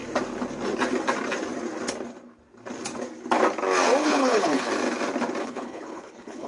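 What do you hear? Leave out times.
Two Beyblade Burst tops, Death Solomon against Mirage Fafnir, spinning and clashing in a plastic stadium.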